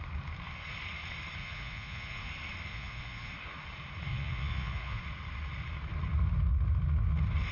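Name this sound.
wind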